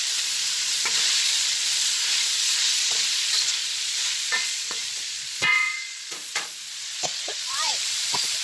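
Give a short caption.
Marinated pork and dried chillies sizzling steadily in a large aluminium wok while a spatula stirs and scrapes them around the pan.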